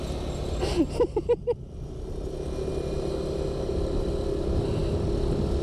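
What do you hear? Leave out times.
Yamaha Aerox 155 scooter being ridden: a steady engine drone under low wind and road rumble on the microphone.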